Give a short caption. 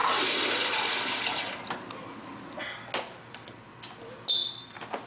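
Toilet flushing.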